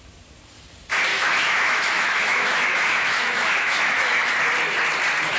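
Audience applauding, starting abruptly about a second in and carrying on steadily.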